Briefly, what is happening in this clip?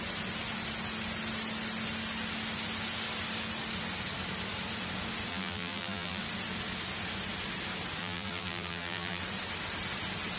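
A seed and grain cleaning line for soybeans running steadily: a loud, even rushing noise with a constant low hum underneath, as the machines run and beans stream through.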